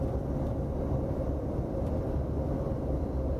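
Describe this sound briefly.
Airliner cabin noise during the descent: the steady low roar of the jet engines and airflow heard from inside the cabin, with a faint steady hum. Four short clicks stand out over it.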